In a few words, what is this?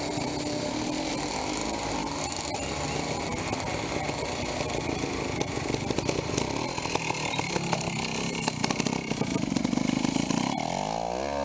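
motorcycle engine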